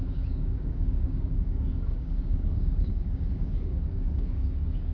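Outdoor background: a steady low rumble with a few faint high bird chirps.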